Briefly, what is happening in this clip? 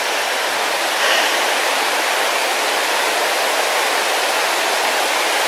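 A shallow, rocky river rushing over boulders and rapids, a steady rush of fast-flowing water.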